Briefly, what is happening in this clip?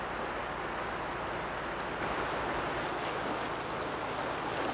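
Shallow river water running over a rocky bed, a steady rush of current.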